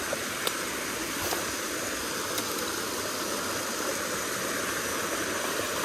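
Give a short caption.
Small mountain stream rushing steadily over rocks and a little cascade.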